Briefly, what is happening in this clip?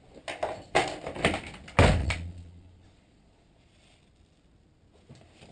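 Metal clunks and thuds as a VW T3 van's rear tailgate and engine-bay lid are opened and handled.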